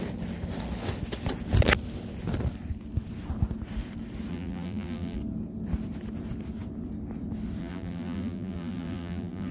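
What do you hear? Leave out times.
Plastic packaging crinkling and a person chewing raw cornstarch.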